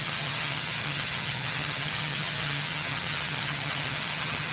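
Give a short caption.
Heavy rain pouring down, a steady rushing hiss over a low rumble.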